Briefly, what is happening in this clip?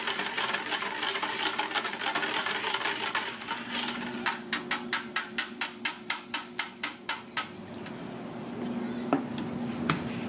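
Wire whisk beating takoyaki batter in a plastic bucket.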